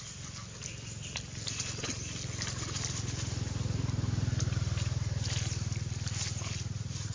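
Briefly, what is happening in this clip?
Young macaques moving and feeding on dry leaf litter: rustling leaves and scattered clicks, with animal sounds from the troop.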